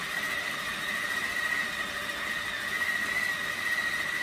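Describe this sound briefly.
Electric food processor motor running with a steady high whine as it grinds chunks of raw beef and pork into mince.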